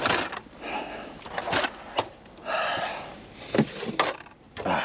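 Rustling and handling of belongings, broken by several sharp knocks and clicks.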